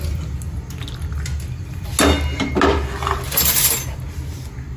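Steel slotted spoon clinking and scraping against a metal pan and a plate as pasta is served, with sharp clinks about two and two and a half seconds in, over a low steady hum.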